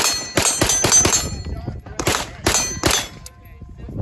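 Walther PDP compact semi-automatic pistol firing about eight shots: a quick string of five, then a pause of about a second and three more at a slightly slower pace.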